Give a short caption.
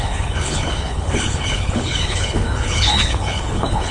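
Several small birds chirping and singing in quick, repeated calls, over a steady low rumble.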